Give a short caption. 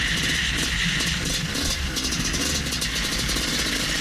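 Husqvarna WR250 two-stroke enduro motorcycle being ridden hard off-road.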